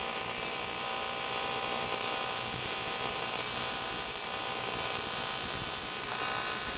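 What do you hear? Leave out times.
AC TIG welding arc on aluminum, a steady high-pitched buzz with hiss running while the torch lays a bead along a T-joint.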